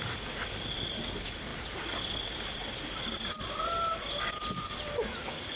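Rural outdoor ambience: a steady high-pitched insect drone, with a few sharp clicks and a short held call in the middle.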